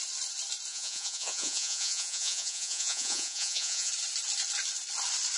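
Raw chicken pieces sizzling in hot oil in a saucepan: a steady frying hiss with a few brief clicks and knocks.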